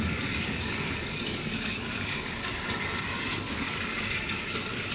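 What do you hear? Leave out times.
Battery-operated Trackmaster toy engine's small electric motor and gears whirring steadily as it runs along plastic track.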